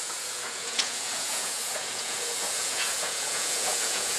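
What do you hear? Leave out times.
The SNCF 241P17, a 4-8-2 compound steam locomotive, passing close by with steam hissing.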